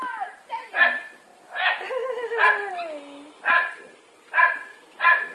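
Labrador retriever barking excitedly in short repeated barks, about one a second.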